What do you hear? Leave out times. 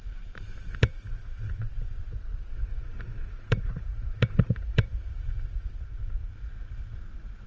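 Snowboard sliding and carving down a snow slope: a steady hiss and scrape of the board on the snow, with low wind rumble on the microphone.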